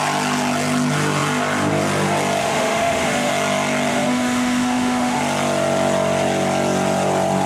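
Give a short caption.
Square-body GMC pickup's engine revved hard while the truck ploughs through a deep mud hole.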